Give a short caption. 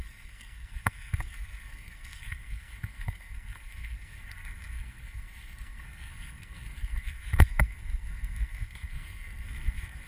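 Mountain bike rolling along a rough dirt trail, heard from a camera riding on the bike or rider: a steady low rumble with wind on the microphone, broken a few times by sharp knocks and rattles as the bike goes over bumps.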